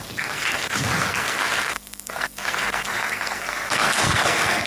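Audience applauding, fairly faint, with a brief break about two seconds in.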